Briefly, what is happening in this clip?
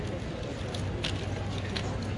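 Indistinct chatter of people in a large hall, with a steady low hum underneath and a few faint clicks.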